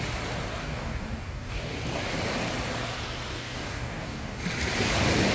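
Small waves washing onto a sandy beach, a steady hiss that swells about one and a half seconds in and again, louder, near the end, with a low wind rumble on the microphone.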